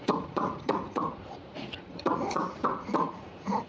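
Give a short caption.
Young infant crying.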